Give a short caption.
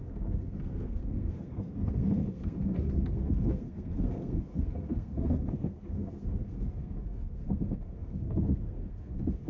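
Low rumble of a car driving slowly over a rough dirt road, heard from inside the cabin.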